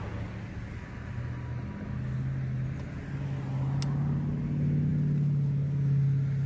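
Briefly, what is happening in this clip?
Freight train rolling across a bridge.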